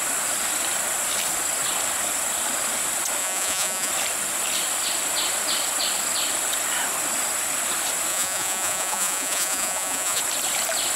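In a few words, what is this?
eating watermelon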